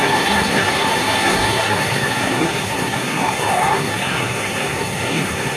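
Steady outdoor background noise with faint, distant murmuring voices. A thin high steady tone runs underneath and stops about one and a half seconds in.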